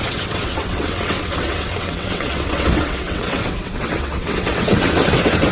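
Plastic bread bag crinkling and rustling as hands work at its tied top to open it.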